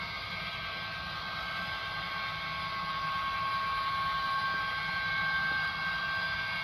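Model train running along layout track: a steady rolling whir with a high motor whine, swelling a little midway.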